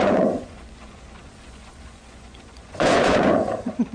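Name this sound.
bang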